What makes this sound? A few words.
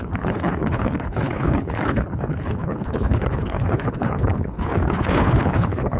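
wind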